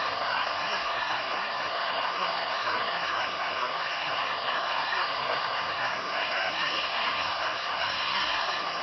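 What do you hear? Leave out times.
Abrasive sandblaster nozzle blasting a locomotive cab's side, stripping its paint.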